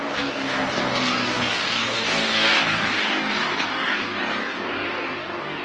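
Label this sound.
propeller aircraft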